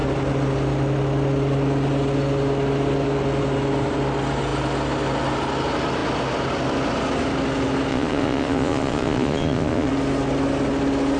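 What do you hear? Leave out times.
Diesel engine of a Brandt road-rail truck running steadily as it rolls past on the rails with tie gondolas, over continuous wheel-on-rail rumble.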